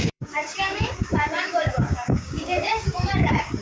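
A roomful of children chattering and calling out over one another. A short noisy burst at the start is followed by a brief moment of dead silence before the chatter resumes.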